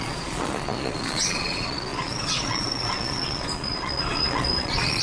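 Caged songbirds singing: a long, high, warbling trill held at an even pitch, breaking into a faster pulsed trill near the end, with a few sharp clicks.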